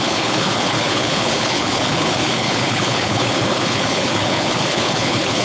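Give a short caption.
Steady rushing noise of a tropical storm: wind and rough, whitecapped sea.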